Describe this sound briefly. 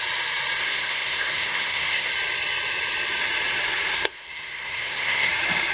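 Water hissing steadily through a metal livestock trough float valve fed by a garden hose as it refills the drinker bucket, much like a toilet tank filling.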